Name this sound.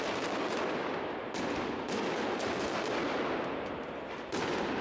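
fireworks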